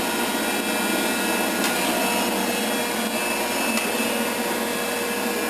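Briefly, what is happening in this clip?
A 24-inch Rockford hydraulic shaper running steadily. Its hydraulics give a constant hum with a high whine of several fixed tones over machine noise.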